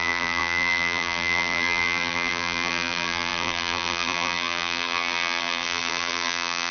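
Jet engine running: a steady rushing roar with a high whine that slowly rises in pitch.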